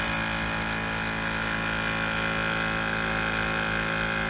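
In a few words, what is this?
motor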